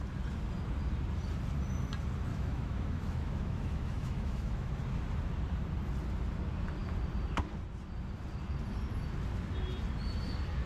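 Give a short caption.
Steady low traffic rumble from the street, with a handful of sharp cleaver chops on a wooden chopping block.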